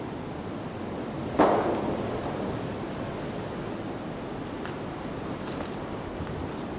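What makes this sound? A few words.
wind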